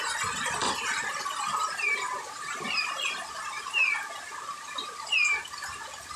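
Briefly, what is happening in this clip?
Birds chirping.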